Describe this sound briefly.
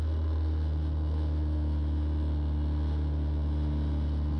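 Small Mercury outboard motor running steadily under way, pushing a small open boat along at speed.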